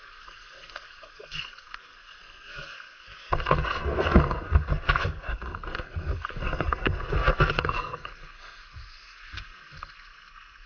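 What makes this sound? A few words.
waves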